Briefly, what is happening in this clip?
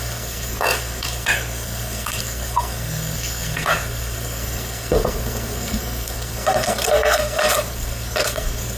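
Spatula stirring beans in sauce in a cast-iron skillet, scraping against the pan.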